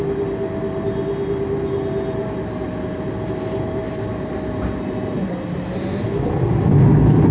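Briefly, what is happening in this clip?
MAN NG 273 T4 articulated city bus with an LPG engine.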